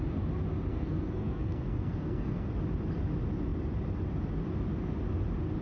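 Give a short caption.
Jet airliner cabin noise heard from a window seat over the wing during the descent: steady engine and airflow rush.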